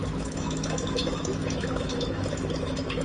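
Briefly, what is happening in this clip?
Water running from a wall-mounted water purifier's push-lever tap into a bottle, over a steady low hum.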